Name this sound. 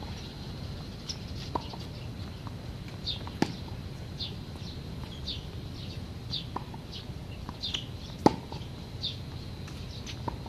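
tennis ball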